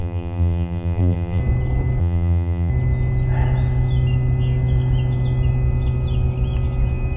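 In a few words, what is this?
boat equipment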